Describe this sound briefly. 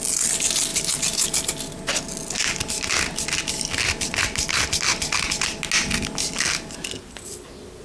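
Kitchen knife cutting through a courgette on a wooden chopping board, with a few sharp knocks of the blade on the board.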